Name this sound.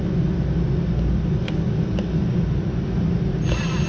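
impact driver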